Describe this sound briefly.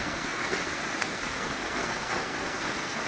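River weir in flood: high floodwater pouring over the weir and churning below it, a loud steady rush of water.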